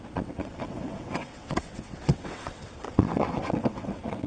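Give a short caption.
Panini hockey stickers being flipped through by hand: soft paper rustling with irregular sharp clicks and taps as each sticker is slid off the stack and tucked behind the others.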